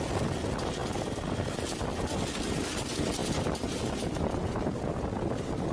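Military transport aircraft's engines and wind rushing past, heard at the open jump door: a steady, loud, even noise.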